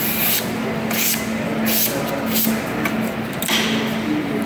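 Handling noises from setting up a small dust-explosion demonstration tube: several short rustling, scraping bursts and one sharp click about three-quarters of the way through as the top goes on the tube, over a steady low hum.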